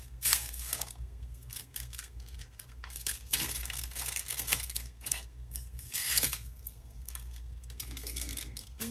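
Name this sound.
paper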